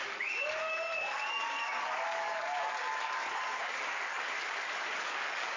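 Audience applauding, with cheering voices rising over the clapping during the first few seconds.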